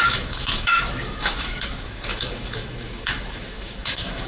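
Mustard seeds spluttering in hot coconut oil in an aluminium kadai: irregular sharp pops and crackles over a faint sizzle, with two louder metallic clicks in the first second and sparser pops after that.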